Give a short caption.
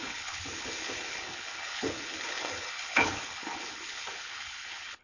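Chopped onions sizzling in hot oil in a kadai while being stirred with a wooden spatula, which scrapes and knocks against the pan a few times; the onions are being fried to golden brown.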